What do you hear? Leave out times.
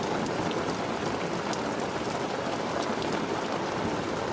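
Steady heavy rain falling on the ground and nearby surfaces.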